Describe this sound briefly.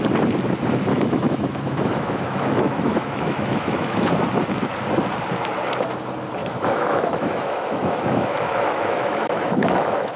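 Wind rumbling on an action camera's microphone and a Onewheel Pint's tyre rolling over pavement.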